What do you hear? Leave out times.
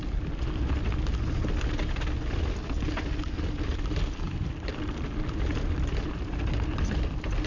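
Mountain bike riding fast down a dirt and gravel trail: continuous tyre rumble and wind noise on the camera mic, with many small rattles and clicks from the bike and loose stones, and a steady low hum.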